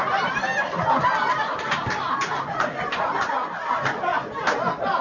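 A room of dinner guests laughing out loud together, with overlapping chatter.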